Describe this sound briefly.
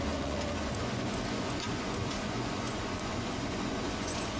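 Car cabin noise while driving slowly: the engine and tyres running steadily, with a few light clicks and rattles inside the car.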